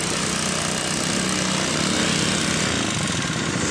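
Small single-cylinder four-stroke petrol engine (Matsumoto MGX 100, 3.5 hp) of an MGP-40B 1.5-inch portable water pump, running steadily.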